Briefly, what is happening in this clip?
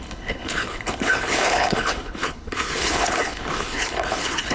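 Damp salted sunflower seeds poured from a metal bowl onto an oiled metal baking tray.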